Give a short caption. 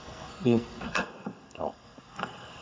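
A steel conveyor roller's spring-loaded axle is pressed in by hand.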